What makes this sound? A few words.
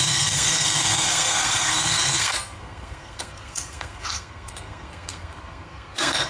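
cordless drill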